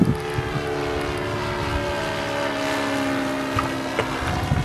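Magnum .53 four-stroke glow engine of a radio-controlled model Spitfire in flight overhead: a steady propeller drone whose pitch drifts gently up and down.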